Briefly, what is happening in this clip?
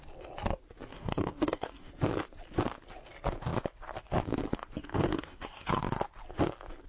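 Chunks of hard crushed ice bitten and chewed between the teeth: rapid, continuous crisp crunching.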